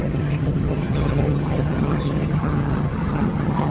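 F-16 fighter jet's turbofan engine, a Pratt & Whitney F100, running at full power through its takeoff run and liftoff. The sound is a loud, steady roar that builds over the first half second and then holds.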